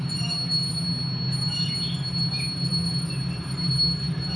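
Industrial sewing machine running with a low, steady hum and a thin high whine, as a blouse seam is stitched.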